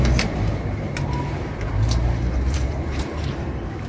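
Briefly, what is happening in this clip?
Scattered light clicks and small rustles of a hand working through the branches and leaves of a potted succulent shrub, over a low rumble of handling noise.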